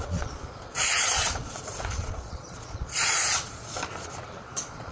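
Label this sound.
knife cutting paper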